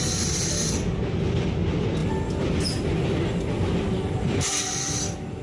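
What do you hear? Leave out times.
Vande Bharat Express running over a steel truss bridge, heard from inside the coach: a steady rumble of wheels on the rails.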